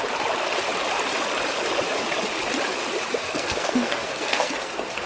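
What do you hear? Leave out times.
Shallow stream running over rocks, a steady rush of water, with a few splashes from feet wading through it.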